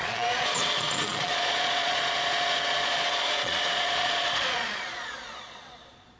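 Electric hand mixer running steadily, its beaters whipping egg whites and sugar toward soft peaks in a glass bowl. About four and a half seconds in it is switched off and its whine falls in pitch as the motor spins down.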